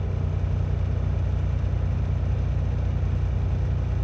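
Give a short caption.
Heavy diesel truck engine idling steadily, a deep even drone that does not change.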